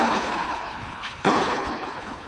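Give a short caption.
Tennis rally.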